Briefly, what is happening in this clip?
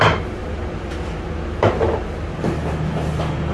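Dishes and utensils knocking and clinking on a table during a meal.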